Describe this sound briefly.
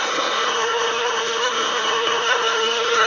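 Motor-driven machine running with a steady, high whine, one held tone with overtones above it.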